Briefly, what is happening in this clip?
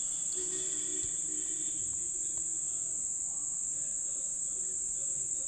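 A steady, unbroken high-pitched insect trill.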